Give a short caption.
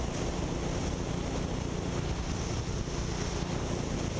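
Motorcycle engine running steadily at cruising speed, heard on board, with wind rushing over the microphone. The engine note holds even, with no revving or gear changes.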